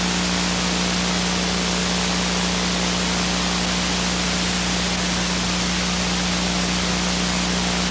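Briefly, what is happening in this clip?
Steady hiss with a constant low hum underneath: signal noise from a blank stretch of videotape with no programme recorded.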